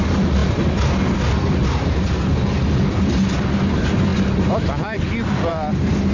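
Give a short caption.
Freight cars of a mixed freight train rolling past close by as it climbs a grade, its power all at the head end: a steady, loud rumble of steel wheels on rail.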